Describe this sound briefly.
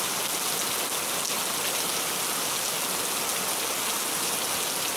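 Steady rain.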